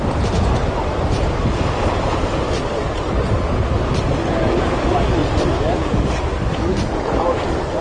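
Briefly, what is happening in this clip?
Steady wind rumbling on the microphone over ocean surf washing against the jetty's rocks.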